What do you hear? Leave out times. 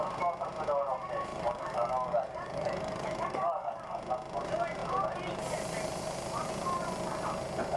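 Hino Blue Ribbon II city bus heard from inside.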